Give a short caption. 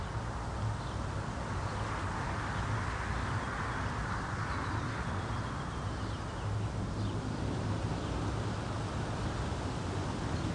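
Steady city outdoor ambience: a low hum of distant traffic under an even wash of street noise.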